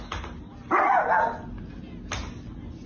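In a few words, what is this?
dog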